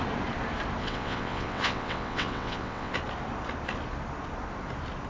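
A few light, irregular clicks as a plastic motorcycle handguard and its mounting hardware are handled against the handlebar. The loudest is about two seconds in, with three fainter ones spread over the next two seconds.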